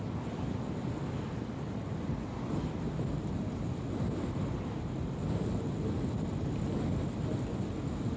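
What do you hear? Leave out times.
A car driving at road speed: steady tyre, road and engine noise.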